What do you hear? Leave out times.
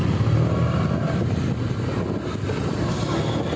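Honda Click 125i scooter's single-cylinder engine running steadily at cruising speed, mixed with road and rushing-air noise.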